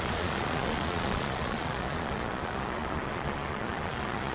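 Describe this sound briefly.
Ocean surf breaking and washing up a sandy beach: a steady rush of waves.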